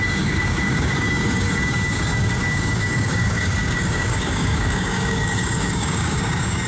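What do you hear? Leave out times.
Boeing 747-400 freighter's four jet engines at takeoff power during the takeoff roll.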